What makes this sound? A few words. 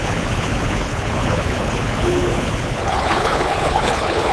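floodwater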